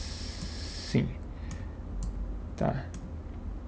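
Computer mouse clicking several times, single sharp clicks spread a second or so apart, while a spline vertex is dragged in 3ds Max. A short hiss fills the first second.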